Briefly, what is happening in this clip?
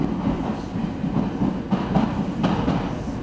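Meitetsu Komaki Line electric train heard from inside the car while running: steady rumble of wheels on rail with clatter over the track.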